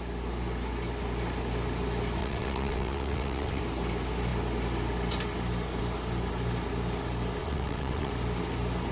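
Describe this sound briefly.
Steady hum of a rolled-ice-cream cold plate's refrigeration compressor.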